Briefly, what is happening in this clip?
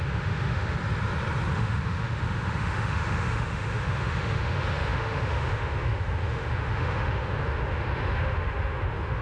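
Boeing 747-8F freighter's four GEnx turbofan engines on final approach: a loud, steady jet rumble.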